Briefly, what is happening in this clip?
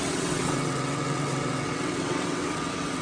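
iRobot Roomba s9+ robot vacuum running: a steady whir of its suction motor and brushes.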